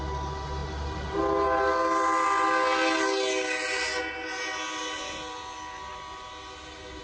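Semi truck's air horn sounding one long chord as the tractor-trailer passes close by, loud for about three seconds and then fading as it moves away. A low engine rumble comes before the horn.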